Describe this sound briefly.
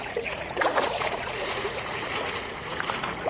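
Lake water splashing and lapping close by, with small irregular splashes as a mute swan feeds with its head in the water.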